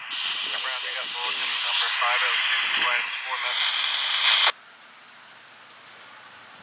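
Voice transmission over a railroad scanner radio, thin and narrow-sounding with static hiss. It starts just after the opening and cuts off abruptly about four and a half seconds in, leaving a quieter steady background.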